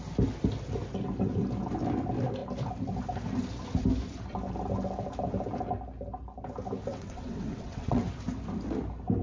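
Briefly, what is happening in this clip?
Hot cooking water being poured off a metal pot of partly cooked potato chunks into a colander in the kitchen sink. It splashes in two spells.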